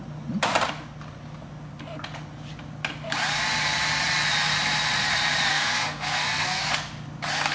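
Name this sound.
drill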